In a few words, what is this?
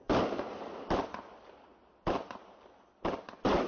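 firework cake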